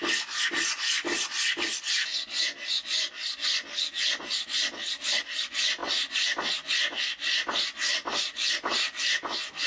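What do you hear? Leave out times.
Abrasive paper rubbed back and forth by hand along a wet, rusty steel sword blade, scrubbing off the rust.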